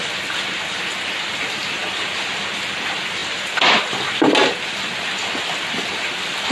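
Steady rain hiss, with two short knocks close together about four seconds in as a hand saw is laid down on a plywood sheet.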